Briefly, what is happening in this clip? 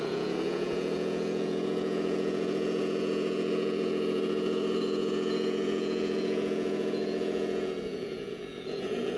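Radio-controlled wheel loader running with a steady engine-like drone.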